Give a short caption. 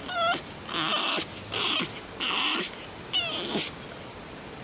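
Pug puppy crying in its crate: a run of short yelps and high whines, several falling in pitch.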